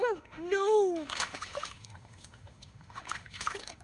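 Swimming-pool water splashing and sloshing in short bursts, about one and a half seconds in and again near the end. Before that, a voice gives two drawn-out, rising-and-falling calls.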